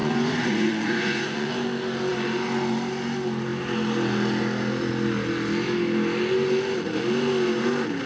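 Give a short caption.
Modified off-road truck engines revving hard as they push through a mud bog, the pitch rising and falling with the throttle.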